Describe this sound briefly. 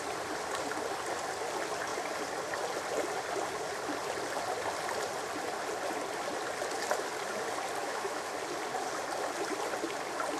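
Shallow, rocky brook babbling steadily as water runs over and around stones in small riffles.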